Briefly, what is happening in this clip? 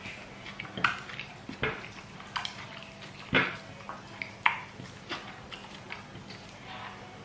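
Eating soft fried sweet potato and scrambled egg by hand: wet chewing and lip smacks, with short sharp clicks scattered irregularly.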